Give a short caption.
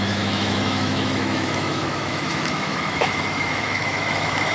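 Steady hiss and low hum around a steam donkey's vertical fire-tube boiler standing under steam near its 125 psi pop-off setting.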